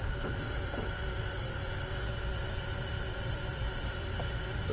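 Steady background hiss with a faint steady hum and two faint clicks about half a second in; no clear event from the oil draining is heard.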